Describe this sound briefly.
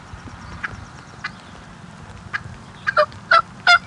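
Hen wild turkey yelping.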